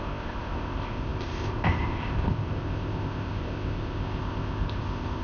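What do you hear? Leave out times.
Steady low mechanical hum.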